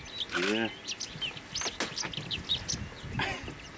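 Wild birds calling, a run of short, quick whistled chirps, with one sharp click about two seconds in.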